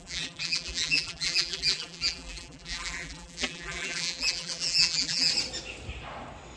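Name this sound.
birds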